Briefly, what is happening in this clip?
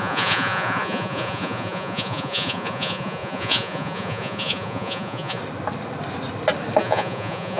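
Kitchen knife peeling potatoes over a wooden cutting board.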